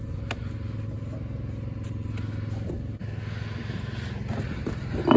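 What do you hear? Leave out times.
An engine runs steadily underneath, with scattered clinks and knocks of Cotswold stone and tools handled on wooden scaffold boards.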